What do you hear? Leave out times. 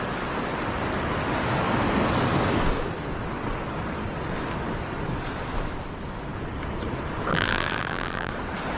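Sea surf washing against rocks close by: a loud, continuous rush of breaking water that swells and eases.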